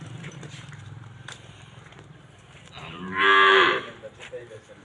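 A cow mooing once: a loud call about three seconds in, lasting about a second and falling in pitch at the end, over a steady low hum.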